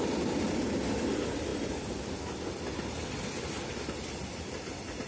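Tank wagons of a freight train rolling past on steel rails: a steady rumble of wheels on track, loudest about half a second in, fading as the last wagons go by near the end.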